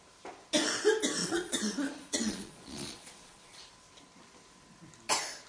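A person coughing: a quick run of hard coughs about half a second in, then a single cough near the end.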